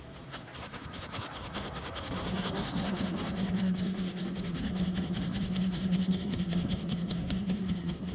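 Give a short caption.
Flour being sifted through a stainless steel mesh sieve.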